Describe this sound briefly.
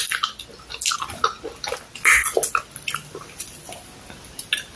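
Close-up mouth sounds of eating soft poundo yam swallow with slimy okra soup: wet chewing with irregular lip smacks and clicks.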